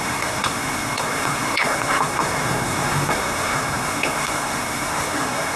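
Vintage Dual CS1257 belt-drive turntable running with a faint low hum, and about a dozen light, irregular clicks and ticks. The sharpest click comes a little over one and a half seconds in.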